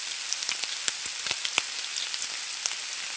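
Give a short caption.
An egg frying in a pan: a steady sizzle with frequent small crackles and pops.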